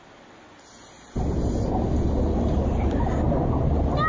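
A loud, steady low rumbling noise that cuts in suddenly about one and a half seconds in, after near quiet, and holds on evenly.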